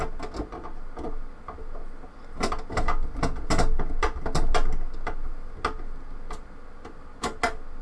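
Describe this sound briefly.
Phillips screwdriver tightening screws that hold a 3.5-inch hard drive in a steel drive cage.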